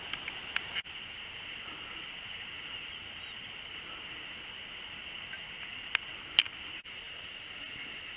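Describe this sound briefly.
A steady high-pitched hiss.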